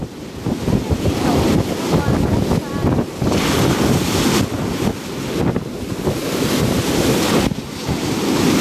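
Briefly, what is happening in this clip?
Ocean surf breaking and washing up the sand, swelling and ebbing with each wave, with wind on the microphone.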